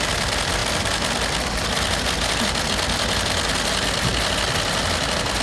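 Van engine idling steadily.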